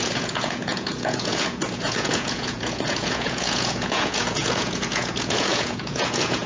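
Plastic bag of bait anchovies crinkling and crackling as it is pulled open by hand, with one sharper crack about three and a half seconds in.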